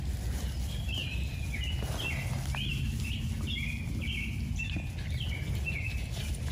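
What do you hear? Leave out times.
Songbirds chirping and singing in many short, repeated notes.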